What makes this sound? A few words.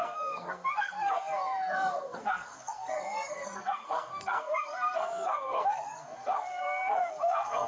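dog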